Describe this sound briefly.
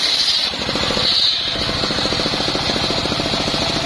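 Homemade circular sawmill running and ripping a large acacia log lengthwise: a steady loud mechanical din.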